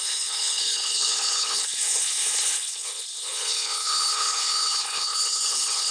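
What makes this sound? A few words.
angle grinder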